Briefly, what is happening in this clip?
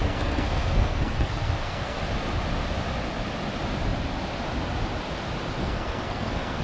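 Wind buffeting the camera microphone as it moves along a mountain ridge trail: a steady loud rush with a deep, unsteady rumble underneath.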